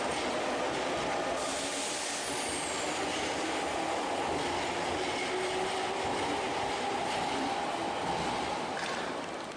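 Nankai 11000 series limited express electric train running along the platform: steady rolling noise of wheels on rail with a wavering whine over it. The sound drops a little about nine and a half seconds in.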